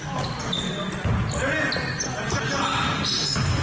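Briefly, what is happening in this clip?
Pickup basketball game in a gym: a basketball bouncing on the court in irregular knocks, players' footsteps and shouted voices, all echoing in the large hall.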